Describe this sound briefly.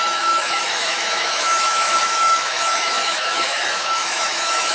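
Handheld hair dryer running steadily: a rush of air with a constant high whine, blowing straight down onto wet acrylic paint.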